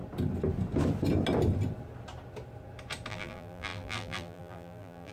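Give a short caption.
Metal clicking and knocking as a new rear strut is worked up into the strut tower, its top-mount studs knocking against the body while they are lined up with the holes.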